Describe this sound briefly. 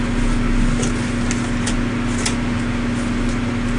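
Trading cards handled and laid down on a table mat.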